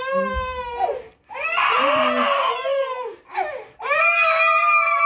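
A person crying loudly in long, high, wavering wails, three drawn-out cries with brief breaks for breath about two seconds and three and a half seconds in.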